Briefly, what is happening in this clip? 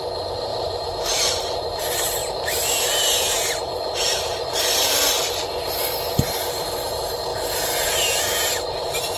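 Electric motors and plastic gearboxes of an RC Volvo excavator whining and grinding in short runs as it swings and digs into dirt.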